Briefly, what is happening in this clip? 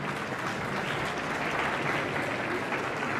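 A large audience applauding steadily: many hands clapping together in a dense patter.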